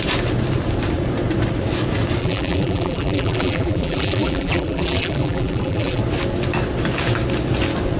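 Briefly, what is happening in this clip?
Fabric rustling and scraping as a baby swing's seat tube is pushed through the fabric flap of the seat pad, with a few sharper clicks of the tube.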